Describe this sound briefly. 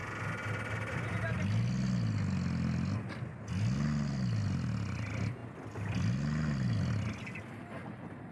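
Diesel dump truck engine running while the raised tipper body is lowered, with a steady high whine.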